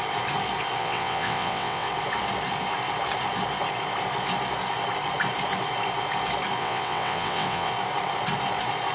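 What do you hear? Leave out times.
KitchenAid Classic stand mixer running steadily, its motor and gears turning the flat beater through a liquid mix of oil and sugar, with a few faint ticks.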